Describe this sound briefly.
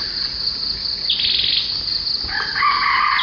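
A steady, high-pitched insect drone.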